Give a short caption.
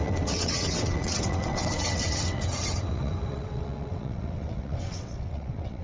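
Rhaetian Railway ABe 8/12 Allegra electric train running past close by.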